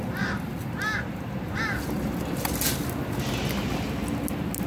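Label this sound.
bird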